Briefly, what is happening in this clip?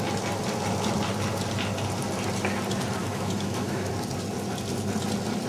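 Z scale model freight train of intermodal spine cars and centrebeam flatcars running past on the track: rapid, steady clicking of the tiny wheels on the rails over a whirring hum.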